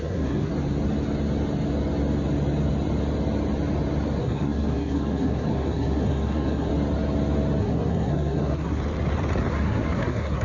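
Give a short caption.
Cessna 152's four-cylinder piston engine and propeller droning steadily, heard from inside the small cabin.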